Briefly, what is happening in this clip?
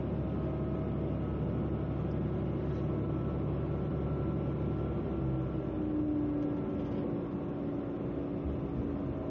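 KiHa 120 diesel railcar under way, heard from inside the car: a steady diesel engine drone over a low rumble, its note sliding up and down several times, with a few faint clicks.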